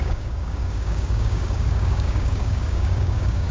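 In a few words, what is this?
outboard motor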